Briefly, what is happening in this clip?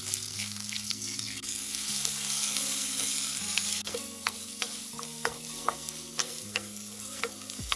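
Red onion, spring onion, pounded lemongrass paste and dried red chillies sizzling in hot oil in a wok, stirred and scraped with a wooden spatula, with frequent crackles and scrapes over a steady sizzle.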